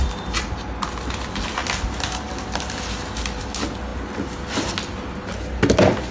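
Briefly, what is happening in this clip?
Cardboard shipping box being cut and pulled open by hand: scattered clicks, scrapes and rustles of cardboard.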